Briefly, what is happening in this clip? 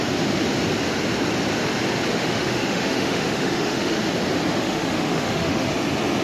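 Water pouring over a concrete weir and crashing into the churning pool at its foot.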